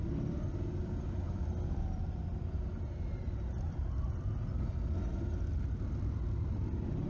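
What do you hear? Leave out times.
Police motorcycle engines running steadily with road and wind noise as the column rides.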